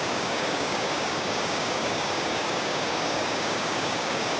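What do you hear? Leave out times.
Two small waterfalls spilling over rocks into a stream, a steady, even rush of water that does not change.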